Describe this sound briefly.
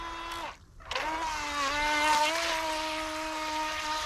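Small electric RC boat motor whining steadily at high pitch.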